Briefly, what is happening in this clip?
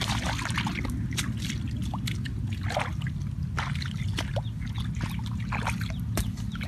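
Shallow paddy water sloshing and trickling as a hoe digs and scrapes in the wet mud, with scattered short splashes and knocks over a low steady rumble.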